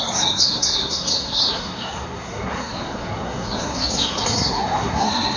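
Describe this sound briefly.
Pet budgerigars chirping in quick runs of short, high chirps.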